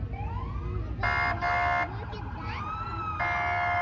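Vehicle siren gliding up and down in pitch, with loud horn blasts: two short ones about a second in, then a longer one near the end.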